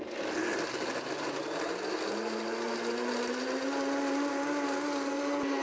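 Countertop blender pureeing raw cashews and water into cashew milk. The motor comes on at once, its pitch climbs over the first couple of seconds, then it runs steadily until it stops near the end.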